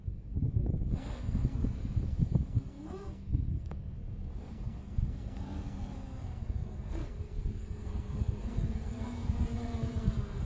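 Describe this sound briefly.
A 7-inch FPV quadcopter's motors and propellers whining, the pitch repeatedly rising and falling as the throttle is punched and cut through acro-mode flips and dives, over a heavy low rumble.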